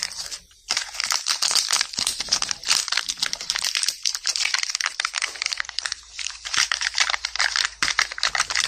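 Foil wrapper and sealing film of Kinder Joy eggs crinkling and tearing as fingers peel and unwrap them: a dense run of sharp crackles with a short pause about half a second in.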